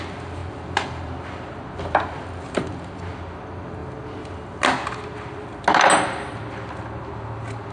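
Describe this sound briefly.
Scattered clicks and knocks of tools and small metal parts of a disassembled wet polisher being picked up and set down on a hard workbench.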